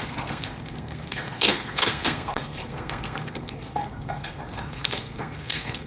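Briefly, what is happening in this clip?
Cloth surgical tape being pulled off its roll and wound around a wooden tongue depressor.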